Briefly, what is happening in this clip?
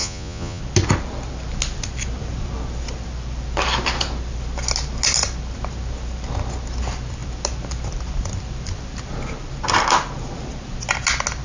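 Plastic Lego bricks and plates clicking as they are handled and pressed together, with irregular sharp clicks and a few short rattles of loose pieces, over a low steady hum.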